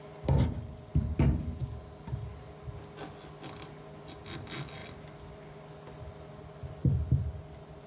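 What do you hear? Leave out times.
Kitchen knife working a conger eel on a wooden cutting board: scattered taps and knocks of the blade on the board, a few louder thumps, and two short scraping rasps of the blade along the fish, over a steady low hum.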